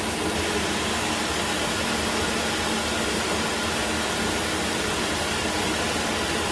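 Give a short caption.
Electric soybean grinder running steadily while it mills soaked soybeans with water into slurry, a constant hum with hiss.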